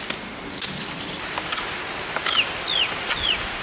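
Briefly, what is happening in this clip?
Sharp snaps and knocks of dry dead branches being pulled and broken, scattered irregularly.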